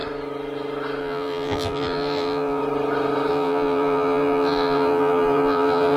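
A steady, even hum that grows slowly louder, with a single light click about one and a half seconds in.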